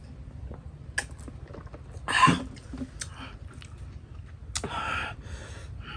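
A man coughs once, about two seconds in, then blows out a breathy exhale about four and a half seconds in; a couple of light knocks come before the cough.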